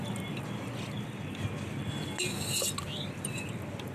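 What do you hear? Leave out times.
Wire mesh skimmer clinking against a steel pot and a steel tray as par-boiled potato fingers are scooped out and tipped onto the tray. The clinks and light knocks come singly.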